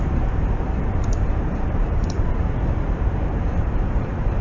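Computer mouse clicks, four short clicks or quick click pairs spaced a second or more apart, over a faint low hum.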